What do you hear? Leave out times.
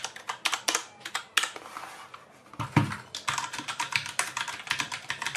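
Fuhlen G610 60% mechanical keyboard with Cherry MX Brown tactile switches being typed on fast, in bursts of rapid keystrokes with short pauses between them.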